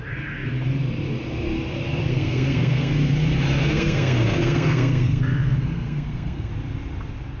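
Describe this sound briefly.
City street traffic: motor vehicles passing with a steady low engine rumble.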